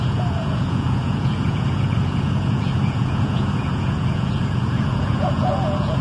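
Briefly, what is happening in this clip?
Steady low outdoor rumble.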